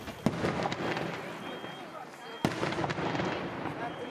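Daytime aerial firework shells bursting overhead: two sharp bangs about two seconds apart, each followed by an echoing tail.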